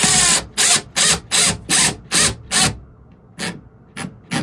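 Ryobi ONE+ HP brushless cordless driver driving a lag bolt through a mounting bracket into the wall, run in short trigger bursts. A longer burst at the start is followed by about five short bursts roughly twice a second, then three fainter, shorter ones near the end.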